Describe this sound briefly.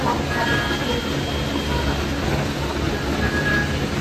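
Steady loud rumble of large industrial fans running in an indoor gym.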